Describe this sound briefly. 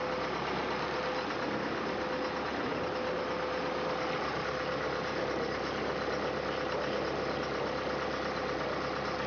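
John Deere 6430 tractor's four-cylinder diesel engine running at a steady speed, with a constant tone over it.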